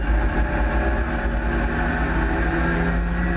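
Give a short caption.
Race-prepared Sprite/Midget engine at full racing effort, heard onboard over heavy wind rumble from the open cockpit. Its pitch climbs repeatedly as it pulls through the gears.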